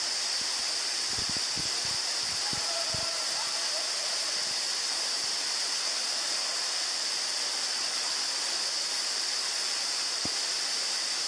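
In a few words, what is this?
waterfall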